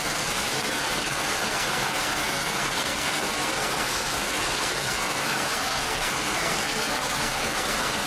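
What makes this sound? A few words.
rain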